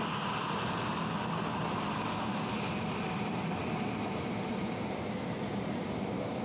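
Automatic car-wash gantry working over the car, heard from inside the cabin: a steady, loud rushing rumble with no breaks.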